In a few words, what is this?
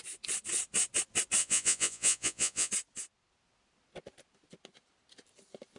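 cloth rubbing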